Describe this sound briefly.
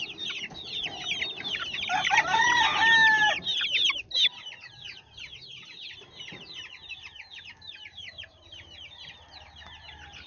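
A flock of month-old chicks peeping continuously.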